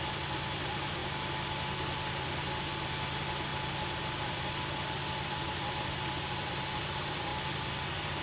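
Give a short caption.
Metal lathe spinning up with a short rising whine and running steadily while it takes a skim cut on the workpiece.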